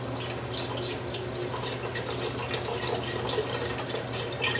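Stock being poured a little at a time into a pot of mushroom soup base, with irregular small splashes and drips over a steady low hum.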